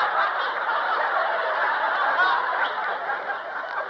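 Studio audience laughing at a punchline, one long wave of laughter that eases slightly toward the end, heard on an old radio broadcast recording with dull, muffled treble.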